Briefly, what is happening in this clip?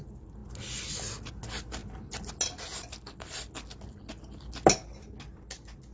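Metal spoon clinking and scraping against a stainless steel mixing bowl as food is scooped out of the nearly empty bowl, in many irregular sharp clinks with short scrapes between them.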